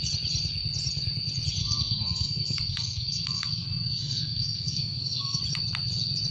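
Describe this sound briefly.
Sparrows chirping densely and without a break, many quick chirps overlapping, over a steady high-pitched tone.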